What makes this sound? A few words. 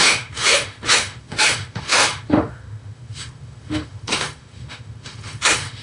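rubbing strokes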